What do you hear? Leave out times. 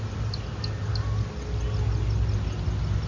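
Low steady rumble of outdoor noise, with a small bird's short high chirps repeating through it.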